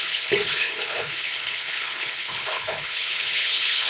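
Strips of bottle gourd sizzling in hot oil in a kadai (wok), with a steady frying hiss. A spatula scrapes and knocks against the pan several times as the vegetables are stirred.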